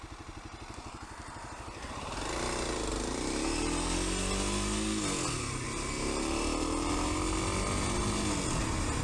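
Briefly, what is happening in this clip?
Kawasaki KLX250S single-cylinder four-stroke engine at a low steady pulse.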